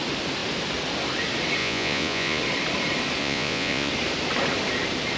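Steady outdoor background noise, an even hiss with no distinct event. A faint high thin tone sits in it for a few seconds around the middle.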